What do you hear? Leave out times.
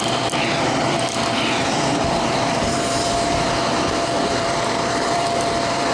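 Shark vacuum cleaner running over carpet: a steady motor and airflow rush with a thin steady whine.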